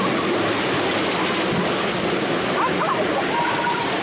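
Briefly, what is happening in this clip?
Miniature steam locomotive LNER 458 running with its passenger train, heard from the car right behind it: a steady rush of running noise from wheels on rails and the engine.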